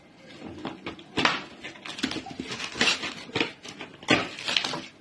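Plastic cling film crinkling and rustling as it is pressed and smoothed into the cups of a metal muffin tin, in irregular scrunches.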